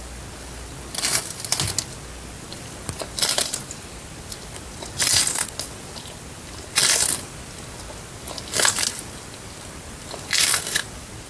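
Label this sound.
tortoise eating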